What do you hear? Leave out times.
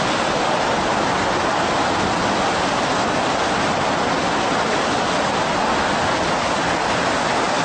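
Steady rushing noise of large breaking ocean waves and whitewater, even and unbroken throughout.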